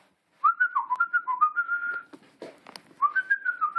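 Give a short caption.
A person whistling in three short phrases of high notes that step up and down, each phrase ending on a level held note.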